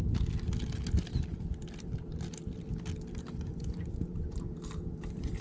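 Close handling noise of a small caught fish being unhooked by hand: scattered small clicks and crackles over a fluctuating low rumble.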